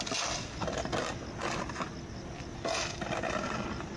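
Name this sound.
handling noise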